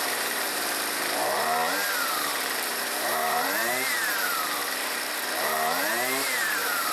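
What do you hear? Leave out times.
Husqvarna 125R string trimmer's two-stroke engine running warm after a carburettor cleaning.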